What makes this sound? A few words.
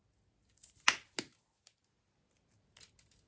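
sprinkles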